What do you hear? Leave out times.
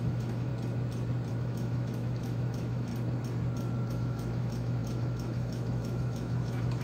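Harbor Breeze Armitage ceiling fan running at high speed: a steady low hum with the harmonic vibration it has only at high speed, plus a faint regular ticking.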